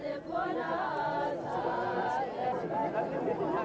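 A group of mourners singing a chant together, many voices overlapping with wavering pitch.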